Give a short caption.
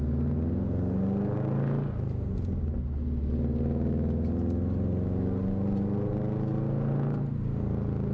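2004 Subaru Impreza WRX STI's turbocharged flat-four engine through a Tomei aftermarket exhaust, heard from inside the car. The engine note climbs and drops again several times as the car accelerates and shifts.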